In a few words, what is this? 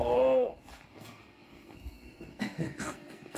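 human groan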